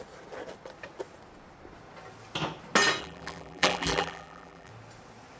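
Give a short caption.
Kitchen handling sounds: light clicks and knocks.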